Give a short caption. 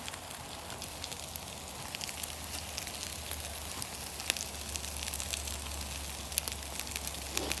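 Filipino pork barbecue skewers sizzling over charcoal in a kettle grill: a steady hiss with frequent small pops and crackles.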